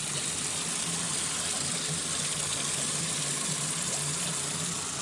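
Twin Suzuki 90 hp four-stroke outboard motors idling steadily, with water churning and splashing around their lower units.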